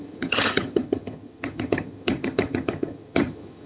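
Ink pad dabbed repeatedly onto a rubber stamp: a louder knock about half a second in, then a run of light quick taps, about five a second.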